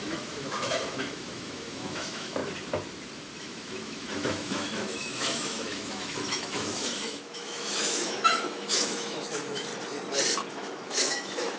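Kitchen clatter of metal pans and utensils over a steady hiss. The low rumble drops out about seven seconds in, and after that the clinks and knocks come thicker.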